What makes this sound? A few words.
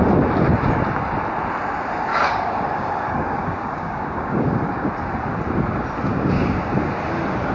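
e-scooter ride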